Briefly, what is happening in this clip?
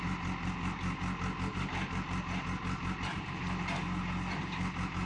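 JCB backhoe loader's diesel engine running under load as its front bucket pushes against a palm trunk.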